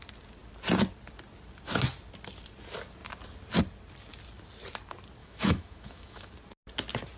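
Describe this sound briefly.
A hand squeezing and poking thick slime.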